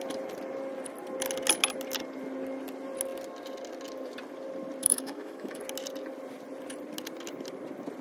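Adjustable wrench on a brass hose-barb fitting being turned into an outboard engine block: faint scattered metallic clicks and light rattles, with a cluster about one and a half seconds in and another around five seconds, over a faint steady hum.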